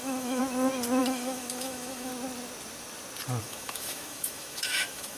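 A flying insect buzzing close by for about two and a half seconds, its pitch wavering slightly. After it come a few short, light clinks of spoons against bowls.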